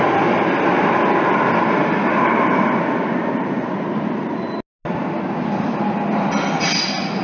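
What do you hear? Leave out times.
Madrid Metro Serie 5000 train pulling out of an underground station, its running rumble fading into the tunnel. After a sudden cut, another metro train comes into a platform.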